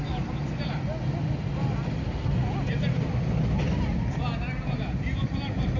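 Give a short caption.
People talking back and forth at a roadside, with vehicle noise in the background.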